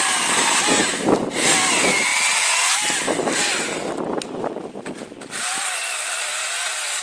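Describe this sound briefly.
Husqvarna 120i battery-powered chainsaw cutting branches in several bursts, with short lulls between them. Its electric motor whine dips in pitch as the chain bites into the wood and picks up again as it eases off.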